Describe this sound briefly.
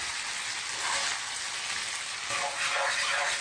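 Maggi noodles and scrambled egg sizzling in oil in a frying pan while a fork stirs and tosses them.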